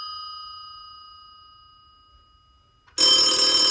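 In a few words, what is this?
telephone bell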